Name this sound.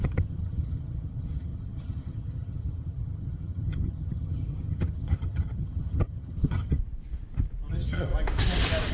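roll-up door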